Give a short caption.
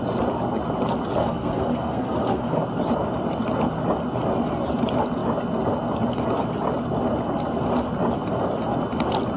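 GE dishwasher running its wash cycle: water sprays and sloshes steadily inside the tub, with a faint steady high whine from the pump.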